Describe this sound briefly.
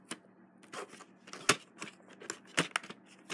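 Stiff plastic blister packaging of a toy being cut with scissors and pried apart.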